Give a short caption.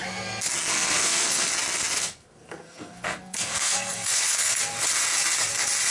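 Electric arc welding.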